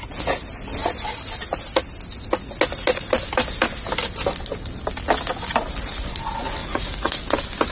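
Fire burning through dry brush and twigs, crackling with many sharp pops that come thickest in the middle, over a faint steady high hiss.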